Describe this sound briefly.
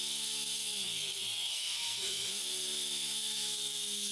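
Ducati Multistrada 950's 937 cc L-twin engine running at high revs through a MIVV Double Gun titanium twin-tip exhaust. Its pitch drifts slowly down.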